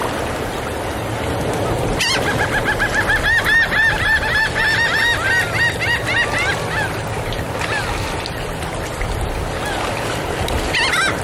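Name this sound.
bird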